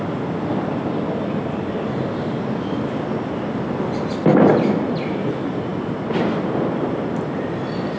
Rao Tularam Marg, West End Colony, Block C, Vasant Vihar, New Delhi, Delhi, India - 16 Concrete Fall
Recording of a distant motorway construction sounds.
18 February, 10:13